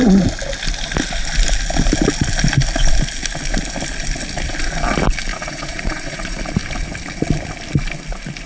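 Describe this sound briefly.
Water sounds picked up by an underwater camera on a diving spearfisher: rushing and bubbling with many small clicks.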